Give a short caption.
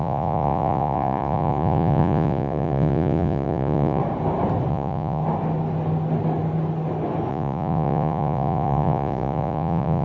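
Jakarta MRT train heard from inside the carriage while running on the elevated track: a steady rumble of wheels and running noise.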